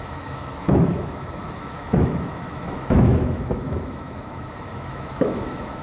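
Distant aerial firework shells bursting: five deep booms a second or two apart, each fading out in a short echo, the loudest about three seconds in.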